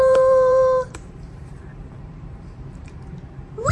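A woman's sung voice holding one long note on "we", cut off about a second in. Then a quiet stretch with a faint tap or two as the board-book page is turned. Near the end she starts singing high, swooping "wee" notes.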